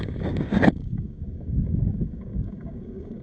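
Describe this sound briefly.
Wind rumbling on the microphone and road noise while riding a Zero FX electric motorcycle.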